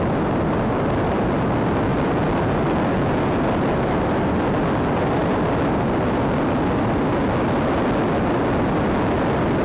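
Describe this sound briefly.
Loud, steady rushing of the airstream past an onboard action camera on a Multiplex EasyStar RC model plane in flight, with no clear motor tone.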